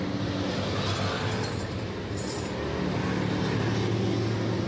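An engine running steadily, its pitch shifting slightly, with a couple of light metal clinks.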